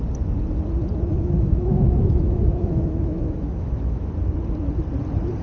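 Continuous low rumble of a vehicle engine, with a steady, slightly wavering hum over a heavy wind-like roar.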